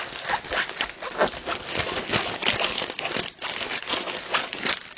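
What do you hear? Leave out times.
Stiff paper crinkling and rustling as a rolled diamond-painting canvas and its rolled instruction sheet are unrolled and handled, a continuous run of irregular small crackles.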